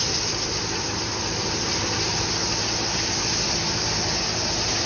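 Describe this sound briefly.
Engine-driven wheat thresher running steadily while threshing: a constant engine hum with a steady high hiss from the machine over it.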